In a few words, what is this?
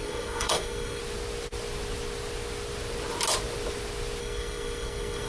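knitting machine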